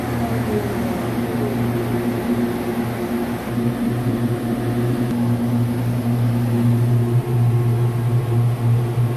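Large vertical CNC turning lathe running: a steady low mechanical hum with a few fainter steady tones above it.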